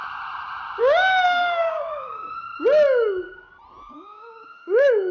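A police siren wailing, with a dog howling along three times. Each howl rises sharply and falls away, and the howls are louder than the siren, whose tone climbs slowly again in the second half.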